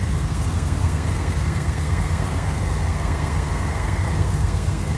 SBG, Cal Xico - Madrugada
Noche de luna llena. Sensación de calma. El perro del vecino se mantiene despierto, gruñiendo de rato a rato. El fondo lo ponen las cigarras y otros insectos nocturnos, que se mezclan con diversos sonidos distantes, apenas discernibles, provenientes de todas direcciones: ladridos, cencerros, aves nocturnas, tráfico, algunas voces...
St Bartomeu del Grau, Spain